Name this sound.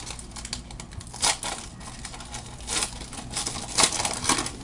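card pack wrapper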